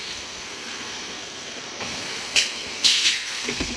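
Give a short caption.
Extrusion blow molding machine running: a steady hiss, with repeated sharp mechanical clacks and short hissing blasts of air at irregular intervals as the molds cycle.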